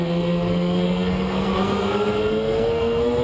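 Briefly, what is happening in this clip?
Kawasaki ZX-10R sport bike's inline-four engine at track speed, heard from the bike itself over rushing wind. Its pitch falls off, climbs, falls and climbs again as the rider brakes for corners and accelerates out.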